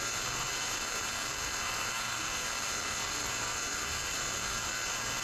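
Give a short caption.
Steady, loud hiss of background noise that does not change.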